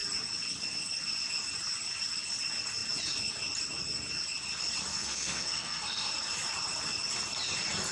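A steady, high-pitched insect drone with a few short, high chirps over it, and one brief click midway.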